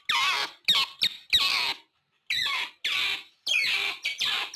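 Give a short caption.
Otters giving a rapid series of short, high chirping and squealing calls.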